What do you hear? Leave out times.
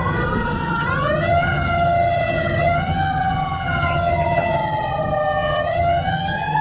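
Fire truck sirens wailing: two overlapping siren tones slide up and down in pitch, crossing each other, over a steady engine rumble.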